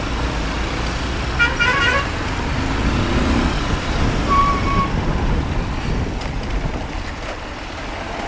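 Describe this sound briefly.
Road traffic heard from a moving motorcycle.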